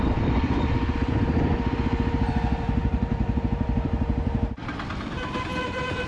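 Motorcycle engine running while riding, with wind noise on the microphone and a steady tone joining midway. About four seconds in, the sound cuts off abruptly to a quieter street-traffic sound with a held tone.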